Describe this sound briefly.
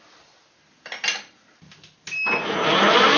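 Scattered knocks and clicks of metal tooling being handled and set up on a lathe.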